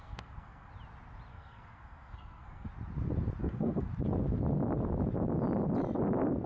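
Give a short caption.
Wind buffeting the camera's microphone.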